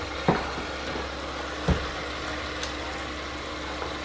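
Ground beef sizzling as it browns in an oiled pot, over a steady low hum, with two sharp knocks about half a second and two seconds in.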